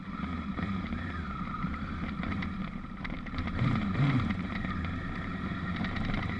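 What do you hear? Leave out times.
Sport motorcycle engine running under way with wind rushing past, its revs rising and falling several times as it rides through the bends.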